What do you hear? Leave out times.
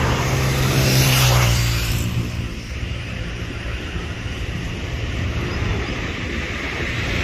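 Highway traffic passing close by: a steady rush of road noise with a low engine hum, swelling as individual vehicles go past.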